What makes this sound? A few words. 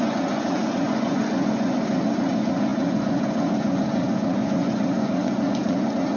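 miniature locomotive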